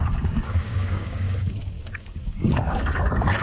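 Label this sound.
underwater water noise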